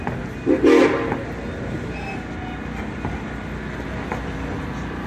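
A short toot, about half a second long, of the Cumbres & Toltec narrow-gauge steam locomotive's whistle about a second in, over a steady low rumble.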